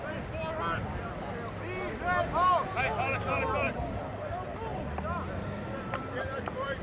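Rugby players shouting short, overlapping calls across the pitch, loudest about two to three and a half seconds in, with wind rumbling on the microphone.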